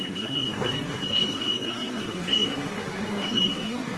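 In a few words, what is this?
AGV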